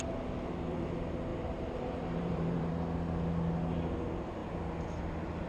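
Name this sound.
engine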